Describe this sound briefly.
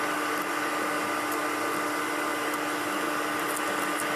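An electric motor running steadily, with a constant hum and a fixed whine that do not change in pitch or level. There is no sound of cutting.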